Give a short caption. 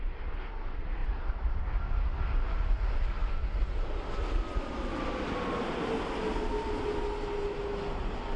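Boeing 787 jetliner with Rolls-Royce Trent 1000 engines on final approach, passing low overhead.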